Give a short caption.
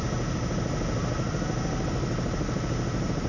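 Helicopter engine and rotor running steadily in flight, a heavy low drone with a thin steady whine above it.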